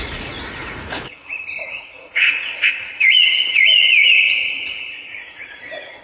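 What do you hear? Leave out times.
Wild birds chirping and calling outdoors, a short high chirp repeating over and over beneath louder warbled calls.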